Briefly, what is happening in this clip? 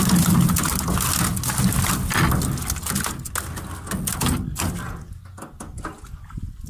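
Irregular knocks, splashes and rustling as a fish trap's net is hauled at the side of a small boat full of live fish, over a low wind rumble on the microphone.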